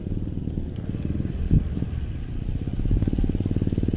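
Gravel bike rolling over a rough dirt track: a low rumble of tyres and frame vibration with a fast, even ticking, joined by a thin high whine from about three seconds in.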